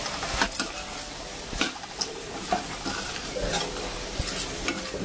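Steel spoon stirring brinjal curry freshly dusted with curry powder in a kadai, the spoon scraping and clicking against the pan now and then while the vegetables sizzle.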